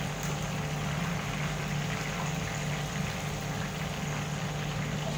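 Fish shallow-frying in hot oil in a frying pan: a steady sizzle under a low hum, with one light click of metal tongs about half a second in.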